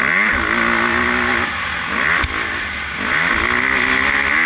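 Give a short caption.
Honda motocross bike engine revving up and down as it is ridden around a dirt track, heard from a camera mounted on the bike with wind rumbling on the microphone.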